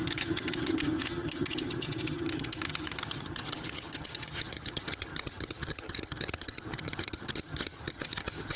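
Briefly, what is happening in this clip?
Rapid fingernail tapping on a thin red plastic light filter held close to a binaural dummy-ear microphone: a dense, fast run of crisp clicks.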